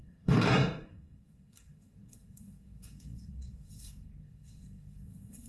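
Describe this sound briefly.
Scattered light clicks and rustles of hands working with scissors and an orchid's roots and leaves at a potting table.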